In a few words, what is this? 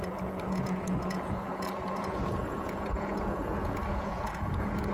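e-bike motor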